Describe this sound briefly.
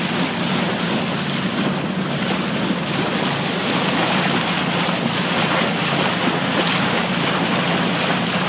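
Bow wave of a moving boat rushing and splashing, with wind buffeting the microphone and a steady low hum from the boat.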